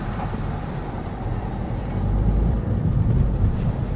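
Car driving along a road, heard from inside the cabin: a steady low engine and road rumble that grows louder from about halfway through.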